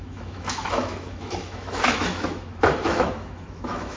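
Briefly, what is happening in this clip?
Cardboard boxes being handled and opened: a string of irregular scrapes, rustles and knocks as the boxes slide on the table and the lid and flaps are pulled open.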